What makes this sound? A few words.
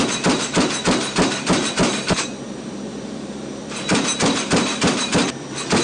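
autocannon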